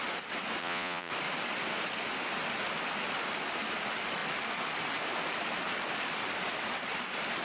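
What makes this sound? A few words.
stream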